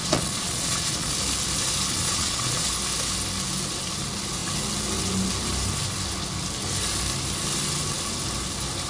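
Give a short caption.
Sliced onions and ginger-garlic paste sizzling steadily in hot oil in a nonstick pot while a spoon stirs them. The onions are frying from light pink toward brown.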